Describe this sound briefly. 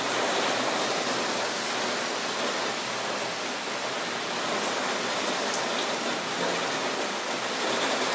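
Steady rain falling.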